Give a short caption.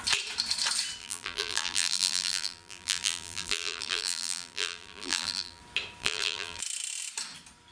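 Metal clinking and clanking from an engine hoist, its chains and the hanging Jaguar V12 engine and gearbox as they are maneuvered by hand.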